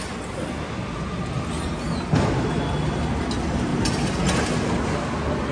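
Steady low machinery hum and rumble of a working market warehouse floor, with a single sharp bang about two and a half seconds in.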